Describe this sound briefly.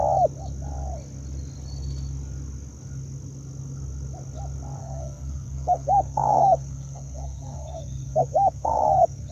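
Spotted dove cooing in repeated short phrases of a few low coos.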